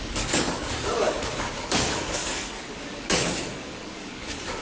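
Punches landing on boxing focus mitts: three loud, sharp smacks about a second and a half apart, with lighter hits between them.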